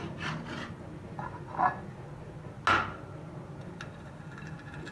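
Metal serving spoon scooping biryani rice out of a metal pot and onto a plate: soft scraping, then one sharp metallic clink with a short ring about three seconds in, and a faint tick a second later.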